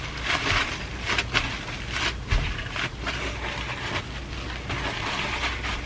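Paper towels rustling and crinkling in short, irregular strokes as hands fold them around a block of tofu and press down to blot out its water.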